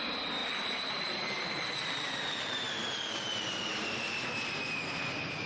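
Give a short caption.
B-52 Stratofortress bomber's eight jet engines flying past.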